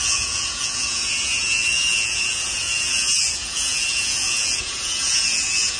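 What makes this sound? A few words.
angle grinder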